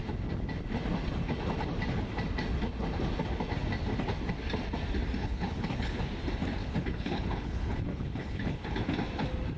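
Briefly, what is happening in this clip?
A long electric multiple-unit train running past: a steady rumble of wheels on rails.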